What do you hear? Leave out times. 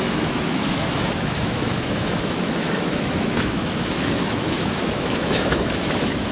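Rushing river whitewater churning around a kayak, with occasional paddle splashes, and wind buffeting the microphone.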